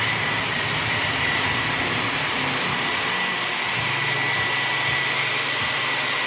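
Dyson Airwrap hair styler running: a steady rush of air from the curling barrel with a high, even whine from its motor.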